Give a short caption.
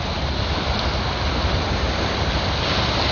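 Small sea waves breaking and washing over shoreline rocks, surging louder several times. Under it is a low, steady rumble of wind on the microphone.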